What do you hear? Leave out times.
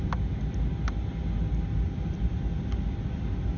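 Airbus A320 cabin noise on descent: the steady rumble of the engines and rushing airflow heard from inside the passenger cabin, with a faint steady whine.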